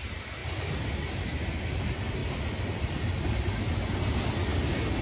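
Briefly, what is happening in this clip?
Freight cars of a Florida East Coast Railway train rolling past.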